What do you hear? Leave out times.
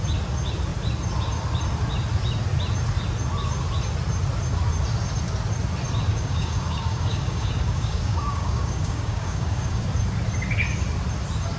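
Outdoor ambience.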